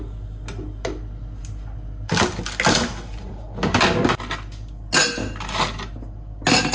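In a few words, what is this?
ice cubes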